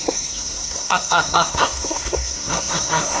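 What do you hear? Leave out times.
Backyard poultry calling.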